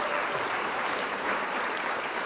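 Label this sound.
applause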